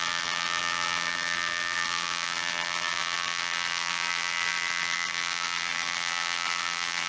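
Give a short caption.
IMER Masonry 750 masonry saw running, its motor humming and the large blade spinning with a steady high whine.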